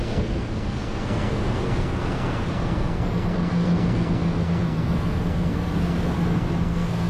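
Motorboat running at cruising speed: a steady engine drone under the rush of water along the hull and spray, with wind buffeting the microphone. The engine tone strengthens about two and a half seconds in.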